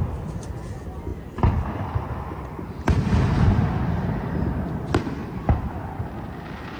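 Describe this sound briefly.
Aerial firework shells bursting.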